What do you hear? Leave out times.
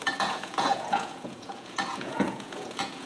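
Ginger strips sizzling in hot oil in a stainless steel wok, being fried until fragrant, while a metal spatula stirs them and scrapes and clinks against the wok at irregular intervals.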